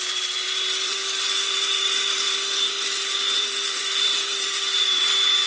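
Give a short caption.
Electric mixer whipping egg whites with sugar.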